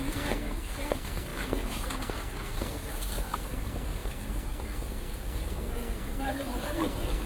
Hamburg Große Bergsstr. - fruit & veg. store, plastic bags
Altona, turkish fruits and vegetables store, outside market, sound of little plastic bags